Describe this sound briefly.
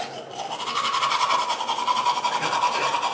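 Teeth being brushed with a toothbrush.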